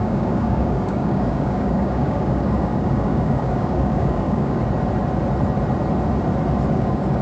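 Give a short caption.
Airliner cabin noise at cruising altitude: the steady low drone of the jet engines and airflow past the fuselage, unchanging throughout.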